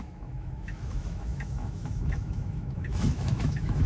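Low road and tyre noise inside the cabin of a Tesla electric car rolling slowly through town, with no engine sound. It grows a little louder near the end.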